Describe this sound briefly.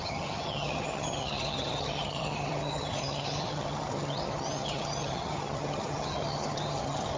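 Small birds chirping and calling in a dawn chorus.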